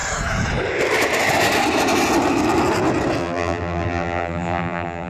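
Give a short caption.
Jet noise from an F/A-18E Super Hornet's twin GE F414 turbofans on a high-speed pass at about 700 mph.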